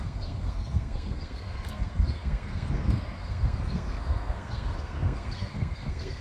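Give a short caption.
Outdoor ambience: a low, uneven rumble, like wind on the microphone, with birds chirping faintly and intermittently in the trees.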